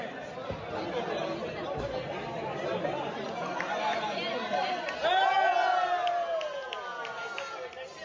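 Chatter of a small crowd of people talking over one another in the street, with one loud drawn-out shout, falling in pitch, about five seconds in.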